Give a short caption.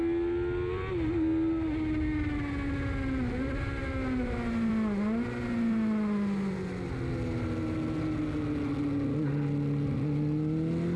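Suzuki GSX-R 750 SRAD's inline-four engine heard from onboard at speed, its pitch climbing under throttle and falling off again several times as the rider accelerates and slows for the corners. A steady rush of wind noise on the microphone runs beneath it.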